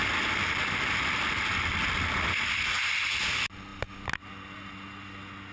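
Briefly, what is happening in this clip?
Freefall wind rushing loudly over a skydiver's helmet-mounted camera microphone.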